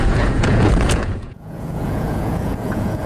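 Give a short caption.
A car crash heard from inside the vehicle.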